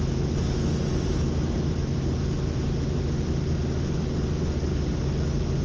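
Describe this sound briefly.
Helicopter in flight heard from inside the cabin: a loud, steady, unchanging drone of engine and rotor with a low hum underneath.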